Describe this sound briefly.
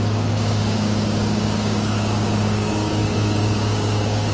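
Heavy diesel work machinery of a concrete pavement grinding (NGCS) crew running steadily inside a road tunnel: a constant low drone with a strong steady hum and a haze of mechanical noise.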